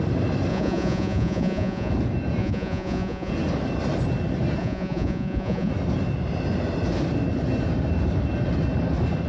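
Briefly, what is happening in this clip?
Double-stack container freight train rolling past: a steady rumble and rattle of steel wheels on the rails, with no break in it.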